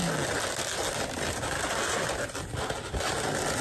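Latex modelling balloons rubbing against each other and against hands as a twisted balloon figure is handled and adjusted: a steady rustle scattered with small clicks.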